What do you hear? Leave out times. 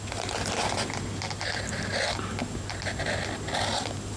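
Mora Companion knife blade slicing thin shavings off the edge of a stitched leather sheath, trimming the welt flush.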